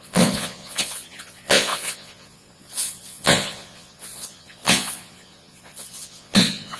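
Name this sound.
tree chopping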